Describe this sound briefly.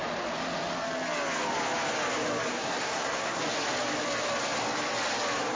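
A pack of NASCAR Truck Series race trucks' V8 engines passing close by in a dense stream. Many overlapping engine notes each slide down in pitch as a truck goes past.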